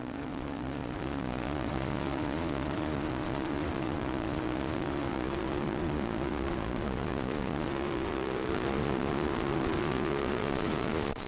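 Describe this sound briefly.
Onboard sound of a Yamaha FZR400 inline-four race bike running hard, its engine pitch rising and falling with the throttle under a heavy rush of wind.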